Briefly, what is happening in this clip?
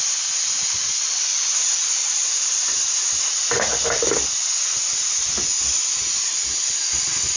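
Pots and lids knocking and rattling on a gas stove in short clusters.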